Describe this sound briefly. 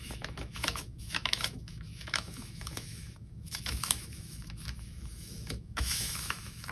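Paper being folded along a scored crease and handled: faint rustling and crinkling with scattered light clicks and taps.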